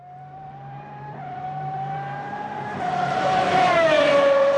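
Lola-Aston Martin B09/60 LMP1 race car's 6.0-litre V12 accelerating hard, its pitch climbing with a quick upshift about a second in and another around three seconds. It grows louder as it approaches, then drops in pitch as it passes close by about four seconds in.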